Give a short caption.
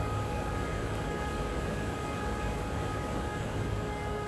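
Air-cooled McQuay chillers running: a steady drone of condenser fans and compressors, with several steady whining tones over a low rumble.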